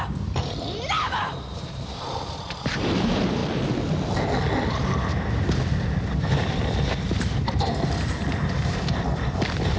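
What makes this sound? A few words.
horse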